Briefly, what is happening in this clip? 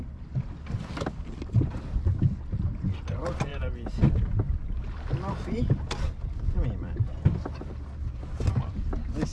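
Wind and water against a small aluminium boat, with a steady low rumble, many sharp knocks and clatters from gear being handled on the deck, and short bursts of voices.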